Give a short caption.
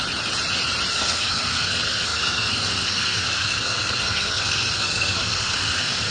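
Steady insect chorus, a dense even buzzing that does not change.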